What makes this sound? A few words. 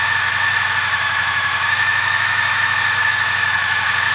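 motorcycle engine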